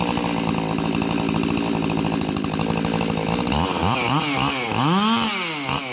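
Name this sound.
chainsaw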